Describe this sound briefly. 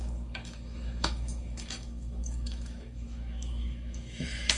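Tarot cards being handled and laid on a wooden table: a few light, scattered clicks of card against card and tabletop, over a low steady hum.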